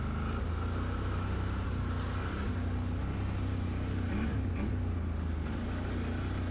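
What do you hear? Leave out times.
Can-Am Renegade ATV's V-twin engine running while riding a gravel trail, with tyre and wind noise.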